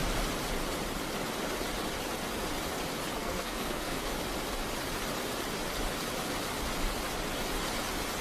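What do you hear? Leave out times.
Steady rain hiss from a thunderstorm, with low rolls of thunder coming several times.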